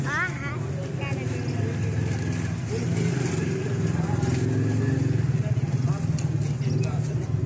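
A steady low engine drone that grows louder past the middle, with scattered voices over it.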